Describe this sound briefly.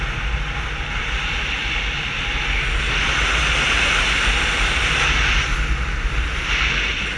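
Wind rushing over a GoPro's microphone in paragliding flight.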